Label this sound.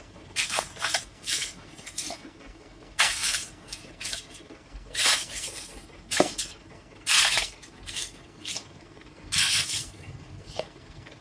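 air brake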